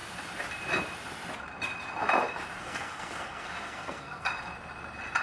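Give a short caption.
Mobile beer bottling line running.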